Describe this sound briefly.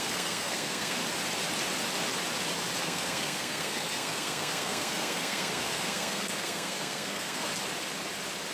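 Heavy rain and floodwater rushing over concrete.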